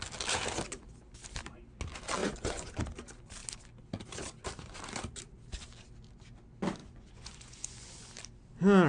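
Crimped wrappers of 2018 Topps Heritage baseball card packs crinkling and tearing as packs are opened and handled, with scattered rustles and sharp clicks. A short burst of voice comes near the end.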